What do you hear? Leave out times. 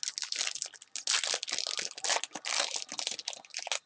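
Foil Topps Chipz card-pack wrapper crinkling and crackling as it is opened by hand.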